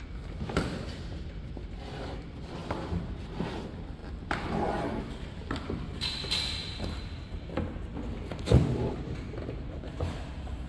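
Handling noise from a 1U rack-mount switch chassis being turned over on a wooden table: several separate knocks and thuds, the loudest about eight and a half seconds in, with a brief high squeak about six and a half seconds in.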